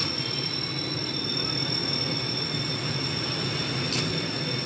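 Steady rumble of street traffic with a constant thin high-pitched tone over it, and two faint ticks, one at the start and one about four seconds in.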